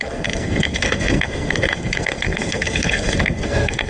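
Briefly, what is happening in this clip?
Mountain bike riding fast over a rough dirt trail: dense, irregular clicking and rattling from the bike over the bumps, with a low rumble of the tyres on the ground.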